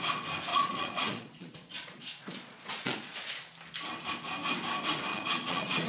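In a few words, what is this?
hacksaw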